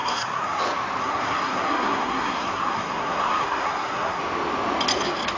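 A few light metal clicks and clinks as a motorcycle's rear-axle chain adjuster bolt and nut are handled, in two small clusters near the start and near the end. Under them runs a steady whirring background noise with a faint hum.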